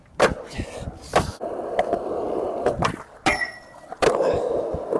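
Skateboard rolling, its wheels making a steady rumble, broken by about six sharp clacks of the board popping and landing.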